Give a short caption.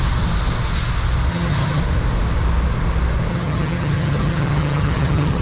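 Steady road noise from a car driving on a wet highway in the rain, heard from the hood: tyre hiss on the wet pavement over a heavy rumble of wind on the microphone, with passing traffic.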